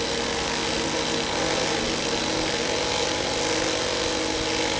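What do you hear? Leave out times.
Cordless 18 V impact wrenches, a Bosch GDX 18V-1800 and a Dongcheng DCPB02-18, hammering steadily as they drive 10 cm long 13 mm screws into a wooden log.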